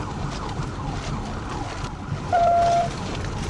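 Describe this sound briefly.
Police cruiser rumbling over rough grass ground with a siren wailing faintly underneath.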